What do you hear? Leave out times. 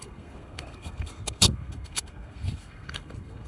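Scattered clicks and light metal knocks from engine parts being handled.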